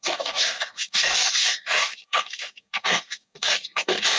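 Tin foil rubbing and scraping butter around the inside of a square metal baking tin, in a run of short, irregular strokes.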